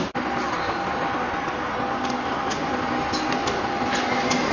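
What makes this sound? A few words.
wire feeder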